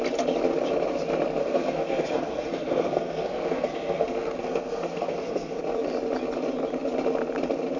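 Electric potter's wheel running with a steady motor hum while clay is centred on it.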